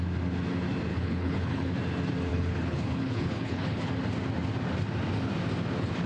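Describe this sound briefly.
Double-stack intermodal freight train's container-laden well cars rolling past: a steady, loud rumble of steel wheels on the rails with a clickety-clack over the rail joints.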